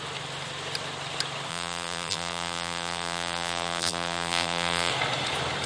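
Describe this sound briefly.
Scattered light clicks and ticks of a socket and extension as a spark plug is unscrewed from a 2017 Hyundai Elantra's 2.0 engine, over a steady low hum.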